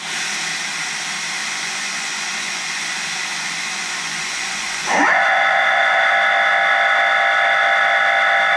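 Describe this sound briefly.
High-pressure coolant jet spraying from a PHC-SA-C slim hydraulic chuck inside a CNC machine, a steady hiss.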